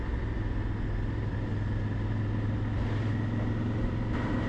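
Honda XL1000V Varadero's V-twin engine running at a steady road speed, a steady low hum under wind and road noise.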